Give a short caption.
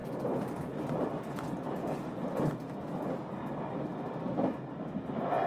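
Running noise of a limited express train heard from inside a passenger car: a steady rumble with frequent irregular clicks and knocks from the wheels on the track.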